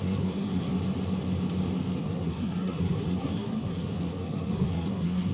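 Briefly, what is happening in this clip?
Kubota DC-105X rice combine harvester's diesel engine running steadily while harvesting, a low, even hum that grows slightly fainter as the machine works away across the field.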